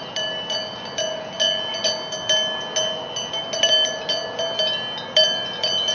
Niederrieden, Deutschland - Cows
Cows, Countryside, bells Traffik noise
Niederrieden, Germany, 7 August 2012, 07:00